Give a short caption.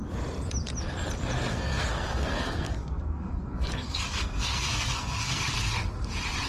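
Spinning reel being wound as line is retrieved.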